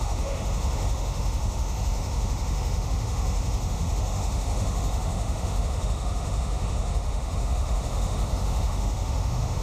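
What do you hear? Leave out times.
Classic car engines idling and moving off slowly, a steady low engine rumble, with people talking in the background.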